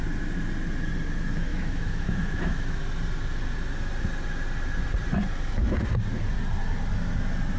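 Steady road and engine noise inside a moving car's cabin, with two brief louder sounds about five and six seconds in.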